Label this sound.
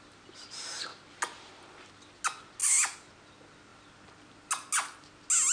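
puppy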